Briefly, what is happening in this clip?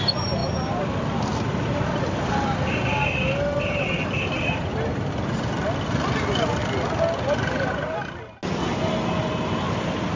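Busy city street traffic of motorcycles and cars, with people talking and short horn toots scattered through.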